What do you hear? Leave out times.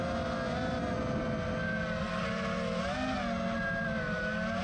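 Four brushless motors and 5-inch props of a 6S FPV quadcopter (Lumenier ZIP 2407 1700Kv motors, DAL Cyclone 5040 props) whining steadily with a rush of prop wash, heard from the GoPro mounted on the quad. The pitch wavers slightly with the throttle.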